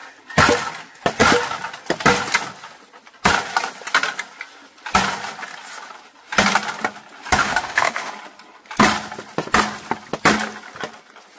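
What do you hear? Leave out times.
Bamboo cracking and breaking.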